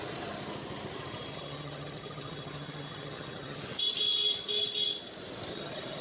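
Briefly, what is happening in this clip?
Street traffic with motorcycle engines running close by.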